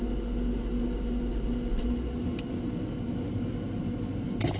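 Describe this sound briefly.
Steady electric appliance hum: a low drone with a pulsing mid-pitched tone over it.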